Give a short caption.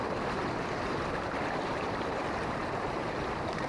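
A river rushing steadily over rocks.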